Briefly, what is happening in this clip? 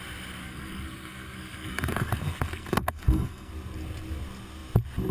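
Twin outboard motors running as a powerboat speeds over open sea: a steady engine drone under rushing water and wind.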